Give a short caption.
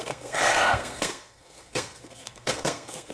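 A VHS tape case being handled: a few sharp plastic clicks and knocks.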